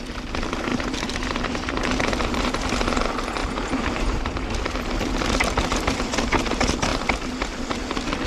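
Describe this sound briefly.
Santa Cruz Bronson mountain bike running fast down a dry dirt trail: a continuous rush of wind and tyre noise.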